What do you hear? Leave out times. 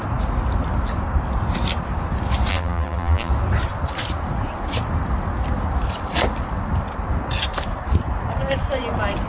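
Fillet knife working through a striped bass on a plastic cutting board: scattered small clicks and scrapes over a steady low background rumble.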